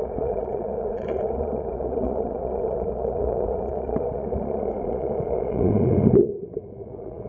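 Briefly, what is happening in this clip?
Muffled, steady underwater rushing noise picked up by a submerged camera, with a faint hum and a few sharp clicks.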